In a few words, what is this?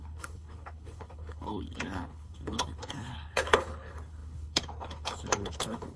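ratchet wrench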